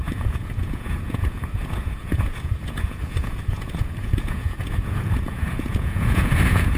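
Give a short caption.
Wind rushing over the microphone of a rider-mounted camera as a horse gallops, with its hoofbeats thudding underneath.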